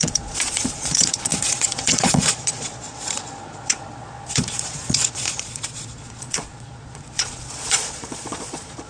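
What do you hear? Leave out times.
Socket wrench and extension turning a spark plug in an engine's cylinder head: irregular metallic clicks and jingly clinks of the steel tools.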